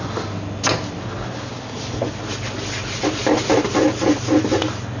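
Hands working brioche dough on a wooden worktop: two sharp knocks about a second apart, then soft rubbing and handling as the filled dough balls are closed and turned.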